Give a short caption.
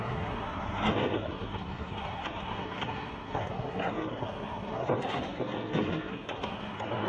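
Mack refuse truck with an automated side-loading arm: the engine runs steadily while the hydraulic arm grabs a wheeled trash cart, lifts it and tips it into the hopper.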